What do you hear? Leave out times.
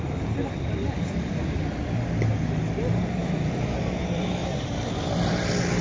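Street ambience: a motor vehicle's engine running steadily nearby, with voices in the background.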